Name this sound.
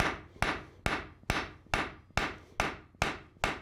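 hammer on anvil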